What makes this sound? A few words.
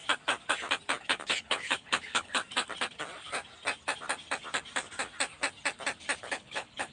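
egret chick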